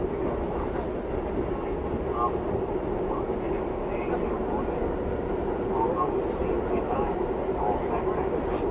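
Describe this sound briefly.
R68A subway car running at speed through a tunnel, heard from inside the car: a steady rumble of wheels on rail that holds an even level throughout.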